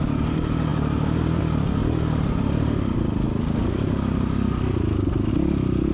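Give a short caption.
Dirt bike engine being ridden, its pitch rising and falling over and over as the throttle is opened and closed, with some rattling along with it.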